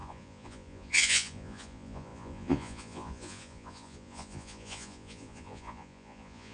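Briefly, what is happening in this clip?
Snap-off utility knife cutting open the seal of a small cardboard box, with faint scratching and handling of the box.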